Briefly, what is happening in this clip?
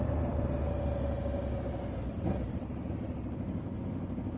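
Yamaha R1 inline-four sport bike engine heard from the rider's position, running steadily under way.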